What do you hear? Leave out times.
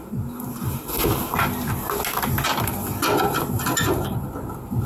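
Scattered clicks and light knocks of tools and a cordless-tool battery pack being handled against the metal cabinet and fittings of a heat pump unit, over a low rumble.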